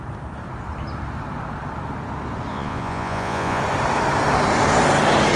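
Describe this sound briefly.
Road vehicles passing close by in turn.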